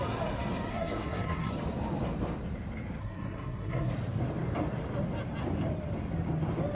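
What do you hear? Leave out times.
Big Thunder Mountain Railroad mine-train roller coaster rumbling and clattering along its track, with riders shouting as it passes.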